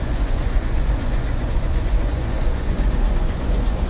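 Steady low rumble of outdoor city background noise, with no distinct events standing out.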